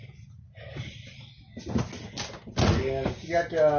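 A few short knocks and clicks, the sharpest about three seconds in, followed by brief low speech near the end.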